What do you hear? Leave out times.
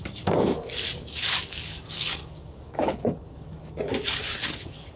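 Cut logs being hauled out of a wooden hand cart and handled, knocking against the cart bed in several dull thuds.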